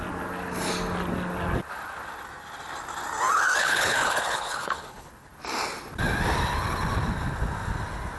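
MJX Hyper Go RC car's electric motor whining, rising and falling in pitch about three and a half seconds in as the car tumbles on the grass, with a sharp click just after. Wind noise on the microphone in the last few seconds.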